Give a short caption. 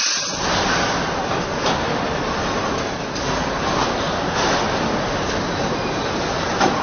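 Car assembly-line machinery running with a steady mechanical din.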